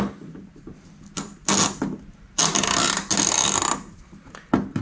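Hand ratchet clicking as it is worked on an exhaust header stud: a few single clicks, then a quick run of rapid ratcheting clicks lasting over a second, then a few more clicks near the end.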